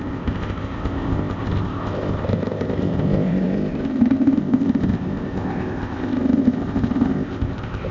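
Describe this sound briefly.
Husqvarna TE two-stroke enduro dirt bike engine ridden close-up.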